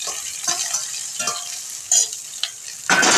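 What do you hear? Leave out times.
Metal spatula stirring chopped okra in a steel kadhai of hot oil, clinking and scraping against the pan over a light sizzle as the okra starts to fry.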